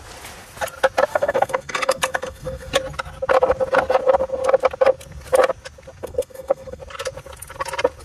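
Irregular light metal clicks and knocks as the ECM is set onto the engine's tappet-cover spacers and its single bolt is threaded in and tightened by hand tool, in clusters with short pauses.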